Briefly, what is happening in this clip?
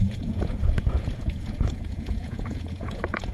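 Underwater ambience on a shallow rocky reef.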